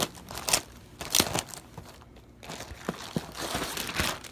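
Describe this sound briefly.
Clear plastic bag crinkling and rustling as it is pulled off a portable monitor's protective case, in short bursts.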